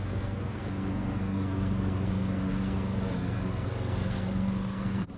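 A motor running with a steady, even-pitched drone, cutting off abruptly about five seconds in.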